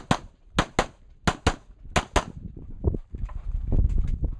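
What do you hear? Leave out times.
Handgun fired rapidly during a timed action-pistol stage: about two dozen sharp shots, mostly in quick pairs and short strings, with brief pauses between groups.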